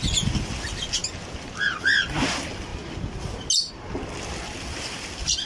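Mixed aviary parrots, lovebirds and cockatiels among them, giving short, scattered chirps and squeaks, with one louder sharp sound a little past halfway.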